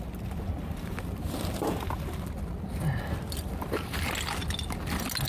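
A gloved hand digging through loose dirt, dead leaves and rusty scrap, with a sharp knock about two seconds in. Near the end comes a run of rustling and scraping with another sharp clink.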